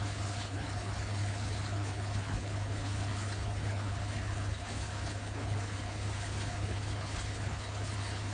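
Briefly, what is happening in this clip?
Motorboat engine running at a steady towing speed, heard from on board as a steady low drone with a faint high tone above it and wind on the microphone.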